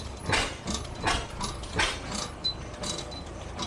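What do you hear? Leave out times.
Antique stationary gas engines running: an irregular series of sharp pops and mechanical clicks over a low steady drone.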